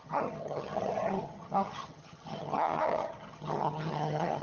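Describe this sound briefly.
Rottweilers play-fighting.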